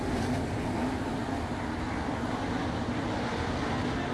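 Several 410 sprint cars' V8 engines running at racing speed together on a dirt oval, a loud, steady sound with no let-up.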